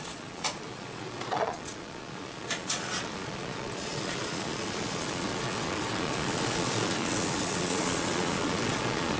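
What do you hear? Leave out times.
Spinach and pan juices sizzling steadily on a hot flat-top griddle.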